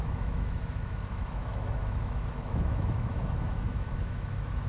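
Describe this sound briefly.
Heavy diesel truck engine running steadily with a low rumble, with wind buffeting the microphone.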